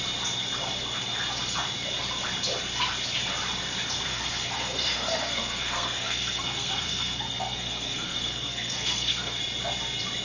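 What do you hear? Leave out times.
Shower running.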